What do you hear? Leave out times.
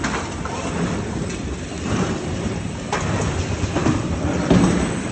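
Automatic cartoning machine running: a dense mechanical clatter and rumble with many irregular small clicks and knocks from its moving parts.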